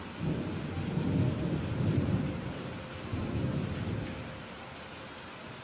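A long roll of thunder over steady rain. The thunder comes in about half a second in, swells twice and dies away near the end, leaving the rain.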